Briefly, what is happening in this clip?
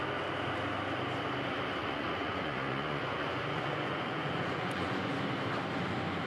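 A MÁV class M41 diesel locomotive's engine running steadily at close range, a loud even drone with a low hum. It starts abruptly, after a brief moment of moving-train noise is cut off.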